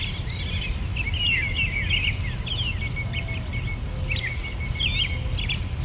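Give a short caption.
Crickets chirping in a rapid, even pulse, with small birds chirping in short bursts, over a steady low rumble.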